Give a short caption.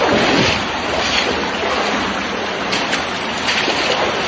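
Water rushing and splashing in a cave stream as people wade through it, a steady wash of noise with a few small splashes.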